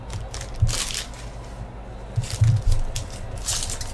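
Upper Deck hockey card pack wrappers crinkling and tearing as packs are opened and cards handled, with a few soft knocks of handling.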